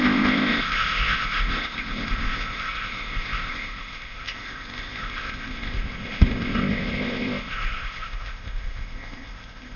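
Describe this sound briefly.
Off-road motorcycle engine revving up and dropping back again and again as the rider opens and closes the throttle and shifts gears, under a steady rush of wind and tyre noise on the dirt track.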